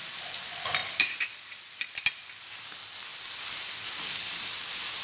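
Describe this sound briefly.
Beef keema and chopped tomato sizzling in a frying pan as they are stirred and fried with a spatula.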